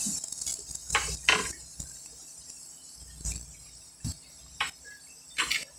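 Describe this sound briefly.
A utensil clinking and knocking against dishes and food containers.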